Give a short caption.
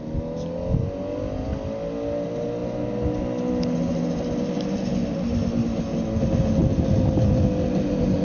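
1964 Suzuki T10's two-stroke twin engine riding by.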